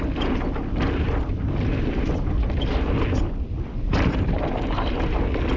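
Specialized Stumpjumper Evo mountain bike riding fast down a dirt jump trail: a steady low rumble of wind on the microphone and tyres on dirt, with knocks and rattles from the bike over the bumps, the loudest about four seconds in.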